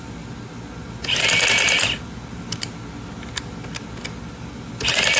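Canon P23-DHV printing calculator: a few key presses clicking, then the print mechanism chattering in two short bursts, one about a second in and one near the end, each under a second long.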